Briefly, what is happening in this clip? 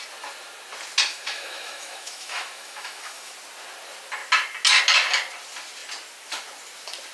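Irregular metal clicks and clinks from hands and tools working at a bicycle's rear hub, chain and derailleur while the rear wheel is being removed.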